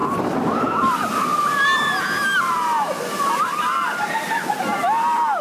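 Water sloshing and rushing around a log-flume boat, with long, wavering, high-pitched voices held over it that glide up and down.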